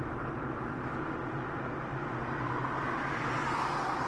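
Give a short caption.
Steady road vehicle noise, a low hum under a hiss.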